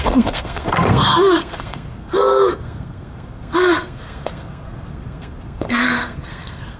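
Short wordless vocal sounds: gasps and brief exclamations, three of them a second or more apart. There is a bump and scuffle about half a second in.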